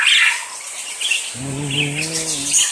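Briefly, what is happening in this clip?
Small parrots chirping and twittering continually, with three louder sharp calls.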